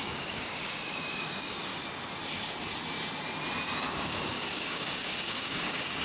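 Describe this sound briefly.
F/A-18 Super Hornet jet engines (twin General Electric F414 turbofans) running as the jets taxi on a carrier flight deck: a loud rushing hiss with a high turbine whine that slowly rises and falls in pitch.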